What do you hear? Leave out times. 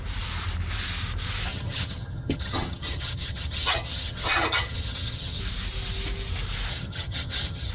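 Wad of paper towel held in tongs rubbed back and forth over the hot steel plate of a 17-inch Blackstone griddle, a steady scratchy wiping as oil is spread to season the surface.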